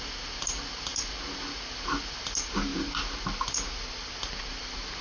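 Computer mouse clicking: a quick run of clicks at the start, then single clicks spread out every half second or so until about four and a half seconds in.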